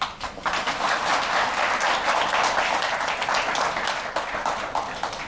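Audience applauding, a dense run of hand claps that starts just after the beginning and stops just before the end.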